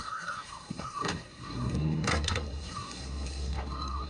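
Baitcasting reel being cranked, a whirring gear whine in short spurts, with a few sharp clicks and a low rumble through the middle.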